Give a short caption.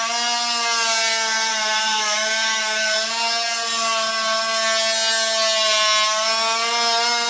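Oscillating multi-tool with a plunge blade cutting a groove through glued-down hardwood floorboards along the seam between planks.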